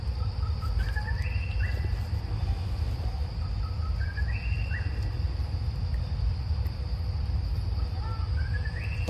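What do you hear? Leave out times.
Evening insect chorus: a steady high drone.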